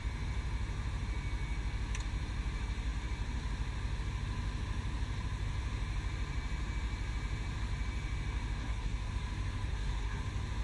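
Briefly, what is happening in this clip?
Piper PA-18 Super Cub's single piston engine and propeller droning steadily in flight, heard from inside the cockpit.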